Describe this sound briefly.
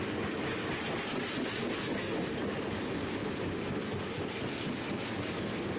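Freight cars rolling past close by, their steel wheels rumbling and clicking steadily over the rails.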